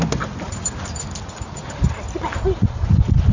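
Running footfalls of a dog and its handler on grass, with a few short faint voice calls. Low thuds grow louder over the last second.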